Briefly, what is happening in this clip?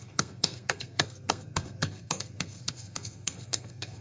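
Hands patting and pressing oiled wheat paratha dough flat on a granite countertop.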